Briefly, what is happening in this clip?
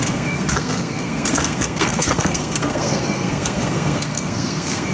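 Steady low machinery hum in a laser-cutter workshop.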